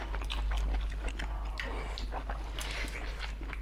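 Close-miked eating sounds: chewing and smacking mouth noises in many short, sharp clicks, over a steady low hum.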